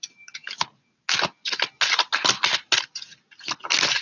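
A tarot deck being shuffled by hand: a quick run of about ten sharp card clicks and slaps.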